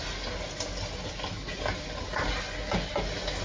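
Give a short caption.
A metal spoon stirring a pot of soup over a steady hiss.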